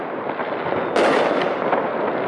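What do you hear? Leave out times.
New Year's fireworks going off without a break: many rockets and firecrackers banging and crackling in rapid succession.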